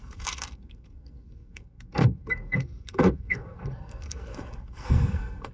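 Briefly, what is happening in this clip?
Car keys jangling, with about ten irregular clicks and clunks as the ignition key and a Nippon aftermarket remote are worked through the steps of matching the remote to the car.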